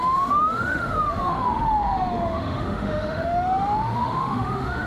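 Fire truck sirens wailing: two tones sweep slowly up and down, out of step with each other, so one rises while the other falls, over the low running of the heavy truck's engine.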